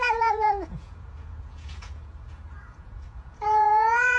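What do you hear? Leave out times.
A cat meowing in long, drawn-out calls.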